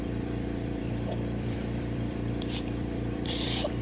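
A steady low hum with faint small mouth clicks of someone chewing soft cake, and a brief soft rustle near the end.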